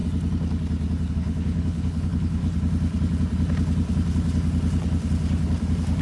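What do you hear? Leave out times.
An engine running steadily at an even, low speed, with a fast regular pulse.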